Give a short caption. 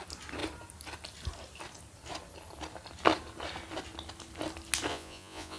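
Close-miked chewing and crunching with wet mouth sounds, as fried fish and rice are eaten by hand.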